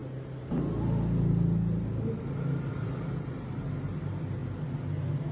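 A motor engine running steadily with a low hum, coming in suddenly about half a second in.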